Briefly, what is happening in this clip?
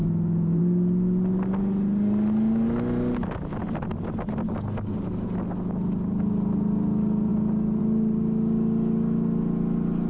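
Chevrolet Camaro ZL1 1LE's supercharged 6.2-litre V8 under hard lapping.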